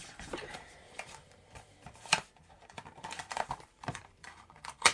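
Cardboard advent calendar door and the product packaging inside being opened and handled: rustling with scattered sharp clicks and taps, the sharpest about two seconds in and near the end.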